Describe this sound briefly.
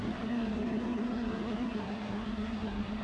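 Diesel locomotive engine running steadily as it slowly moves an Aqua Track rail-cleaning car, with high-pressure water jets hissing onto the rails to wash off leaf residue. The sound slowly fades as the train pulls away, with two or three sharp clicks.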